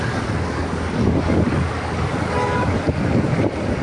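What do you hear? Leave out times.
Busy city road traffic.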